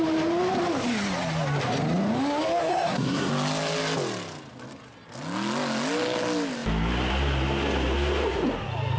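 Off-road side-by-side and rock bouncer engines revving hard in short clips, the pitch sweeping up and down again and again as the throttle is worked on steep climbs. A deeper engine rumble comes in about six and a half seconds in.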